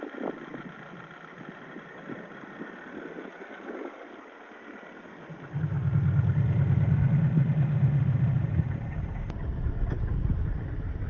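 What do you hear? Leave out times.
1/10 scale RC crawler trucks' electric 540 motors and gear drives whining as they crawl through loose dirt, the pitch and level shifting with the throttle.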